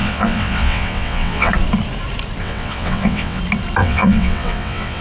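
Swimming-pool water sloshing and splashing close to the microphone, with short irregular splashes over a low rumble.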